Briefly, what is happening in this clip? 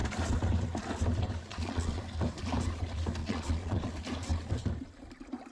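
Water running from a hose into a plastic bucket, a steady splashing with a low rumble, drawn from a plastic barrel.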